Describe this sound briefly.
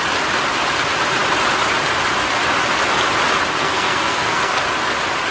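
Steady rain falling, heard from inside a backcountry hut.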